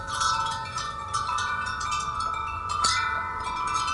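Metal-tube wind chime ringing: the tubes are struck again and again, their clear tones overlapping and ringing on, with one brighter strike about three seconds in.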